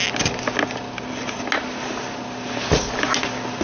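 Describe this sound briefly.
Handling noise as multimeter test leads and clips are hooked up: scattered clicks and rustles.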